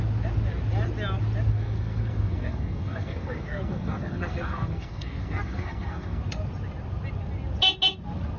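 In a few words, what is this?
boat engine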